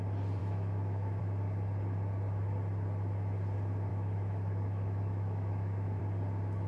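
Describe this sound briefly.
Steady low hum with a faint hiss.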